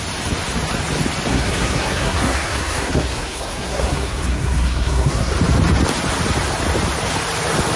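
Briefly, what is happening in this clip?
Typhoon wind buffeting the microphone over a steady rush of floodwater.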